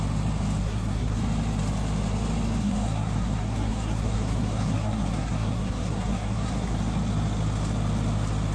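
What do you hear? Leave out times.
Farm tractor engine running steadily under load while its rotary cutter mows tall grass and weeds.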